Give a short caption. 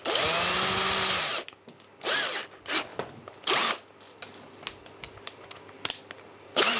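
Electric drill spinning a drill pump.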